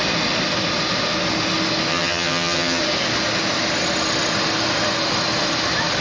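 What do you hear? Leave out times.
Boeing 747's four jet engines running at taxi power as the airliner turns on the runway: a loud, steady rush with a steady hum and a thin high whine.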